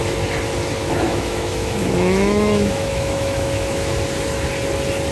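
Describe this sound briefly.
A steady hum holding a constant pitch over a low rumble.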